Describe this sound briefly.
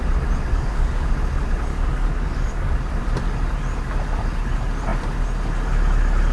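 Car engines idling steadily with a low hum.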